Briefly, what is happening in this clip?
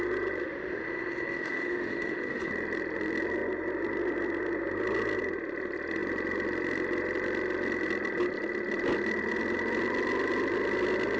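Honda CL175 motorcycle's small parallel-twin engine running, with a steady high whine over it.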